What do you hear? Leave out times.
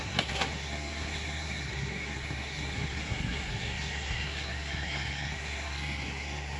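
Mitsubishi hydraulic excavator's diesel engine running steadily while backfilling soil.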